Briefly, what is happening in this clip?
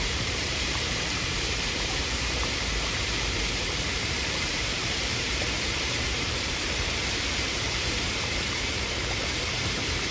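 Water spraying from a garden hose and falling onto a lily pond and plants, a steady hiss.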